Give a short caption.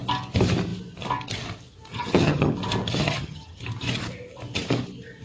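A hand mixing raw banana peel strips into dry besan and rice flour in a stainless steel bowl.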